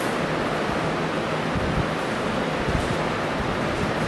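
Steady, even hiss of classroom room noise with a faint low hum underneath.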